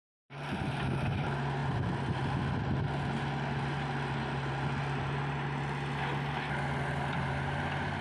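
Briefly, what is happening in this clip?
JCB backhoe loader's diesel engine running under load while its backhoe arm digs and dumps wet clay.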